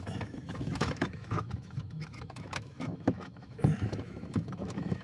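Plastic clips and panel of a cabin air filter cover clicking and knocking irregularly as fingers pry at a stiff retaining clip.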